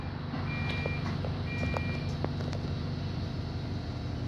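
Bus door warning beeps, a short two-tone beep about once a second, three times, ending about two seconds in; they signal that the doors are about to close. Under them, the bus's engine idles with a steady low hum.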